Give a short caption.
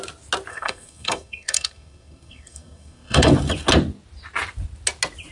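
Irregular clicks and knocks of hand tools and engine parts being handled while bolts are undone on a car engine.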